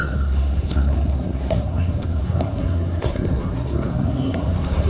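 Golden retriever gnawing on a stick of purple sugarcane, with a few sharp, scattered crunching cracks as its teeth bite into the cane.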